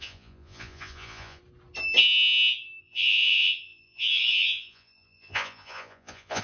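Simplex fire alarm horn-strobe sounding three short blasts about a second apart. This is the alarm system's audible walk-test response to a pull station being pulled. A click comes just before the horn, and a few knocks follow as the pull station is handled.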